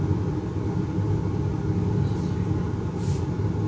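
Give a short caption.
Steady low hum of room noise with a few sharp clicks.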